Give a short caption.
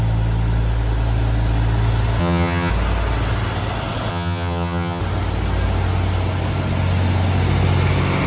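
Taiwan Railways DR3100 diesel multiple unit pulling out of the platform: its underfloor diesel engines run with a loud low drone, under the steady rumble and rush of the cars rolling over the rails.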